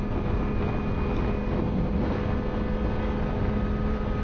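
Suzuki GSX-R sportbike's inline-four engine holding a steady cruising speed, a constant drone that does not rise or fall, with wind rushing over the microphone.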